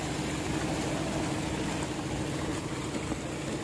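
Engine on a bagang lift-net fishing boat running steadily, a constant hum with a noisy wash over it.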